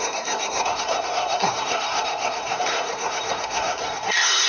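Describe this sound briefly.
Hand filing the eye of a steel hammer head with a round file.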